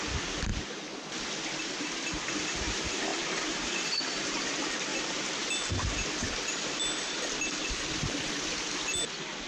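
Shallow water running steadily over a cobbled, stone-lined channel, with a few low thumps of wind or handling on the microphone and a few faint, short, high pips.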